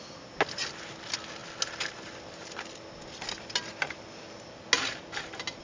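Metal tongs clinking and scraping against enamel plates and a stainless-steel bench as fish and chips are served, a scattered series of light clicks and clatters with the loudest about five seconds in.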